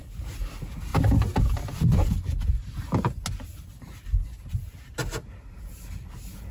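Cloth rubbing across the inside of a car windshield, with scattered knocks and clicks of handling, heard inside the closed car cabin.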